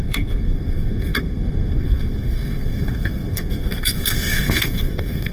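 Scattered light clicks, then a short crinkly rustle with a few more clicks a little after halfway, as a folding metal camp-stove windshield is handled and opened out.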